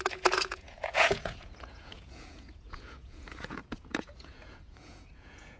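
Rock salt poured from a plastic tub into a clear bottle, the coarse crystals rattling and crunching in two short spurts in the first second and a half, followed by a few light knocks.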